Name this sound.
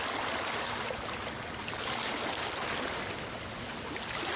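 waves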